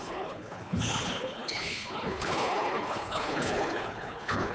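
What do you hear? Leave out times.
Squash rally: the ball striking racquets and the court walls in a run of sharp hits, with shoes squeaking on the wooden floor.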